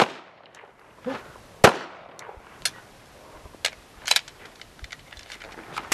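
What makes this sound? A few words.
handgun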